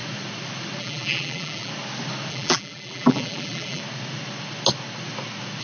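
Computer mouse clicking: three sharp clicks, the second a softer one about half a second after the first, the third about a second and a half later, over a faint steady hiss.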